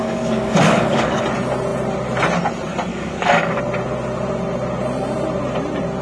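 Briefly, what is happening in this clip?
JCB 3DX backhoe loader's diesel engine running steadily under digging load.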